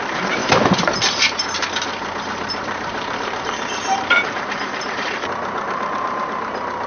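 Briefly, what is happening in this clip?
A small engine running steadily.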